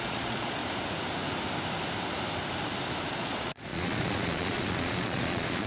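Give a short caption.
Steady rush of river water pouring over a low concrete weir.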